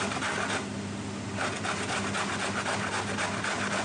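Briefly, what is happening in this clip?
Carrot being grated by hand on a stainless-steel box grater: a quick, even run of scraping strokes.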